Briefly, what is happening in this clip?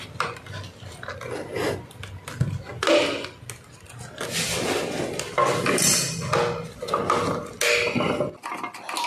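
Screwdriver working the terminal screw of a circuit breaker in an electrical panel as a wire is fastened.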